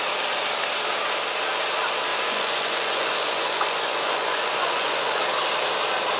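Diesel garden tractor engine running steadily under load while pulling a weight sled.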